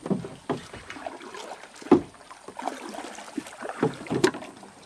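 A hooked giant snakehead (toman) thrashing at the water's surface beside a small boat: irregular splashes and knocks, the loudest about two seconds in and another sharp one near the end.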